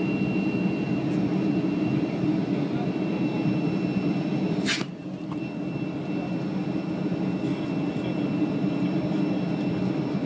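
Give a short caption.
Boeing 737-500's CFM56-3 turbofan running steadily at climb power after takeoff, heard inside the cabin beside the wing: a deep, even rumble with a thin steady high whine from the fan.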